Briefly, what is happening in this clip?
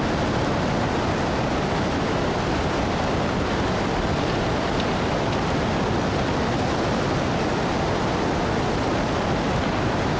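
Loud, steady rushing of tsunami floodwater surging through a flooded bay.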